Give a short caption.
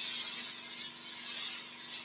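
Airbrush spraying wood dye through a stencil.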